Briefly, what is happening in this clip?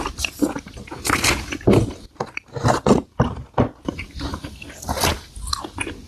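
A person chewing and crunching food, with irregular crunches and bites throughout.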